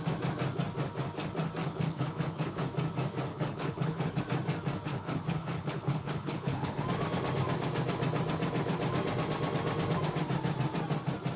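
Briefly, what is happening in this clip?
CNY E960 computerized embroidery machine stitching a design: a fast, even run of needle strokes over a steady motor hum.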